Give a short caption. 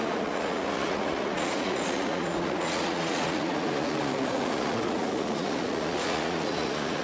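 Moscow Metro 81-760A/761A/763A train running into the station and slowing, its electric traction whine falling steadily in pitch over a loud rumble of wheels on rails, with scattered clicks.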